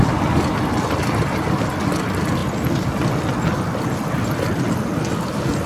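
Steady wind rushing over the microphone of a handlebar-mounted camera on a road bike at riding speed, mixed with the rolling noise of the tyres on asphalt.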